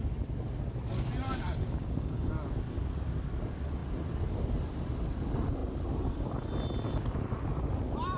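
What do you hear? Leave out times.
Steady rumble of a moving open homemade car with no windshield: running gear and road noise mixed with wind.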